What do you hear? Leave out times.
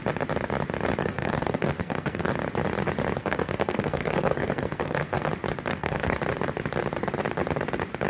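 A dense fireworks barrage: many shells burst in quick succession, and their reports and crackling run together into one steady, loud wash of sound with no pause.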